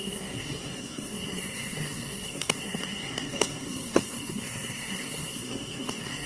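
Fire crackling: a steady hiss with scattered sharp pops, the loudest a little under four seconds in. It fades in at the start.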